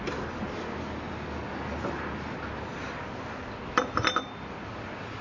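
A quick run of four or five sharp metallic clinks with a short ring, a little past three and a half seconds in, over a low steady hiss: metal tools and parts knocking together during hand work on the engine's belt drive.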